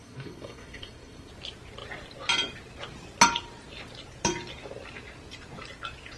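Metal fork clinking and scraping against a glass baking dish while saucy instant noodles are picked up, with sharp clinks about two, three and four seconds in, the one at four the loudest and briefly ringing. Soft wet sounds of the noodles come in between.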